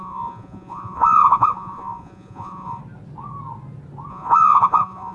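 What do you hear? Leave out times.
Zebra dove (perkutut) cooing.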